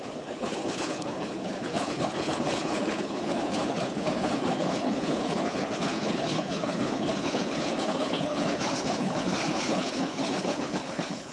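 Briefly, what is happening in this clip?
NS Sprinter electric multiple-unit train running past close by, a steady rolling rumble with rapid clicking and clacking of its wheels over the rails.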